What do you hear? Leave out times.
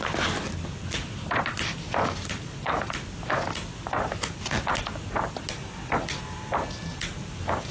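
Paper pages of a paperback colouring book turned by hand.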